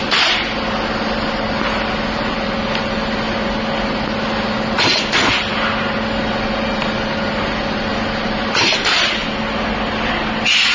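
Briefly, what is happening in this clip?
Pneumatic core wire stripping machine working through wires.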